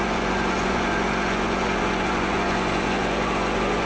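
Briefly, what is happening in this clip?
1999 Acura Integra's four-cylinder engine idling steadily during a battery-disconnect test of the alternator. It keeps running, the sign that the alternator is charging and the battery is at fault.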